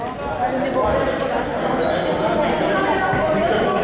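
Young female handball players calling out on court over a handball bouncing on the wooden hall floor, with a few short high squeaks scattered through.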